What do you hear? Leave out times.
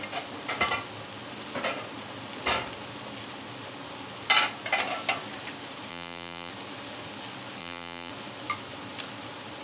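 Food sizzling on a hot outdoor griddle top, a steady hiss.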